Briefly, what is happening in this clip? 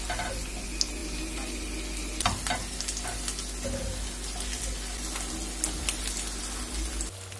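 Oil sizzling steadily under fritters in a frying pan while they are turned over, with scattered light taps and scrapes of a wooden spatula and a silicone spatula against the nonstick pan.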